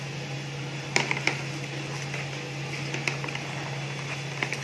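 Light, scattered clicks and taps of hands handling dishes and burger fillings during hamburger assembly, a small cluster of them about a second in and a few more later, over a steady low hum.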